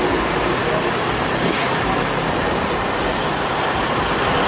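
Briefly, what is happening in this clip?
Highway traffic noise, a loud steady rush with some engine drone, as a heavy-haul truck and the cars around it pass.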